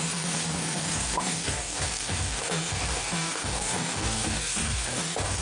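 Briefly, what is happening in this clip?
Spicy chili and shrimp-paste sauce sizzling and bubbling in a pan over a gas flame, with a few light clicks and knocks.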